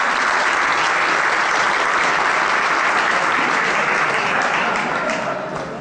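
Audience applauding, steady at first and dying away in the last couple of seconds.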